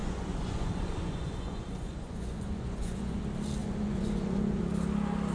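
Wind rush and road noise from a moving motorcycle, loud and steady, with a low steady hum coming in about halfway through.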